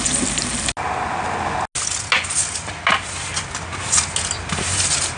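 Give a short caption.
Eggs sizzling in a frying pan over hot embers, with a metal spoon scraping in the pan.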